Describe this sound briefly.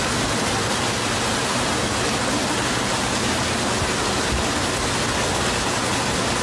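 Steady, even hiss like running water.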